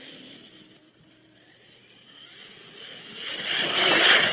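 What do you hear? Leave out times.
HPI Savage Flux brushless electric RC monster truck on a 6S LiPo tearing across grass. A high motor and drivetrain whine runs throughout and swells loudly several times as the truck speeds close past, with the rush of tyres through grass.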